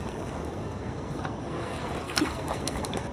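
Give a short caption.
Steady rushing of river water through rapids.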